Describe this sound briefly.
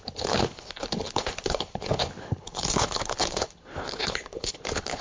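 Hands rummaging in and handling a packed plastic storage tote: a run of rustling, crinkling and light knocking of plastic and packed items, with a few louder scraping bursts.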